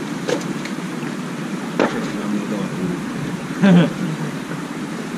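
A single sharp knock about one and a half seconds in, the loudest sound, over a steady background hiss.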